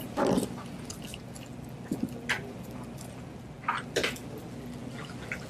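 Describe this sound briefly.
Scattered small clicks and taps of plastic pry tools working under a smartphone's glued front glass assembly, separating it from the adhesive.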